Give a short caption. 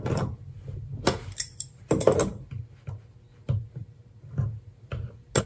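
A wrench and pliers clinking and rattling against a brass faucet cartridge as it is unscrewed from the valve body: a quick, uneven run of sharp metallic clicks in two long spells.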